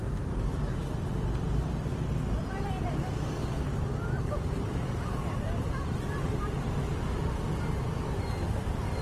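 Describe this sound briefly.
Steady road traffic noise, a continuous low rumble, with faint voices and a few brief higher tones over it.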